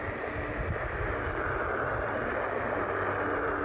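Wind rushing over the phone microphone, with a faint steady low hum coming in about three seconds in.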